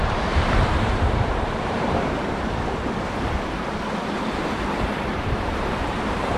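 Gulf surf washing in over a shallow beach, a steady wash of small breaking waves, with wind rumbling on the microphone.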